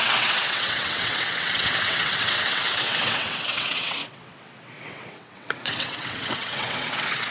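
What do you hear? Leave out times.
Garden hose spray nozzle sending a jet of water onto a hedge and plants.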